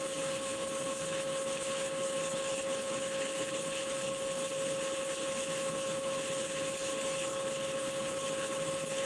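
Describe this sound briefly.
Stick-welding arc burning an ESAB OK 48.00 7018 low-hydrogen rod in an open root pass: a steady hiss over a constant high hum.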